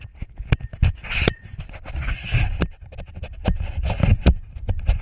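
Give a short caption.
Handling noise of a camera being gripped and adjusted right at the microphone: irregular scraping and rubbing with many sharp clicks and knocks.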